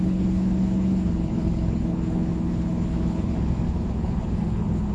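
Turbocharged big-cam engine of an S10 pickup pulling under throttle, heard from inside the cab. The engine note drops slightly in pitch about a second in, then runs on steadily.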